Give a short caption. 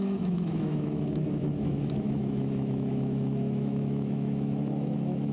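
On-board sound of a dwarf race car's engine at race pace on a dirt oval.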